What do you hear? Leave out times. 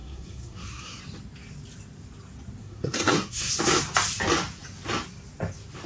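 Mostly near silence.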